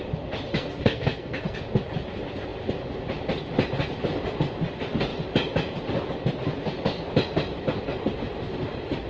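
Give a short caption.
Passenger train coaches running on the track, heard loud from an open doorway: a steady rumble of wheels on rail with many sharp clicks and clatters over the joints.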